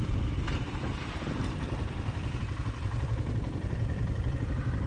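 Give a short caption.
Royal Enfield Himalayan's single-cylinder engine running steadily under way on a gravel road, heard from the bike.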